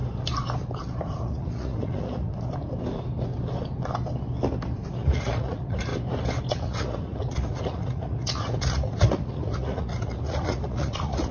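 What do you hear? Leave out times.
Refrozen powdery snow ice being bitten and chewed close to a lapel microphone: a continual run of crisp, irregular crunches. A steady low hum sits underneath.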